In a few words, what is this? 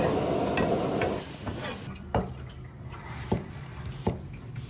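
knife chopping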